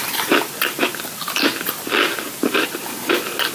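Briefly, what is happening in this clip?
Crackers being crunched and chewed.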